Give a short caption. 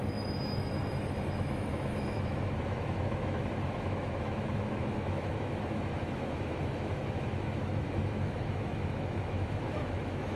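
Inside a NABI 416.15 transit bus on the move: its Cummins ISL9 straight-six diesel and ZF Ecolife six-speed automatic running steadily under road and body noise.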